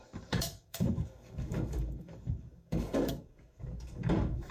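A few separate knocks and clicks of things being handled on a kitchen counter, around a plastic jar and its lid. The loudest knock comes near the end.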